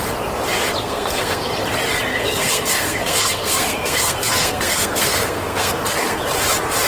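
A flat paintbrush swished back and forth over wooden deck boards, applying wood saturator in a quick run of soft scratchy strokes, several a second. Birds chirp faintly in the background.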